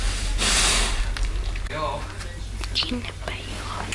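Newborn puppies nursing, heard faintly: a short breathy snuffle, then a few high, wavering squeaks and whimpers.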